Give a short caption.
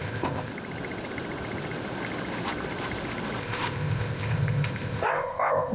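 Plastic deco mesh rustling and crinkling as hands work it, a steady patter of fine crackles.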